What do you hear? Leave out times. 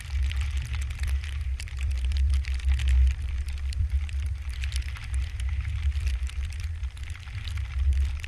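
Wind buffeting the microphone in a low, gusting rumble that swells and dips, with a faint crackling hiss above it.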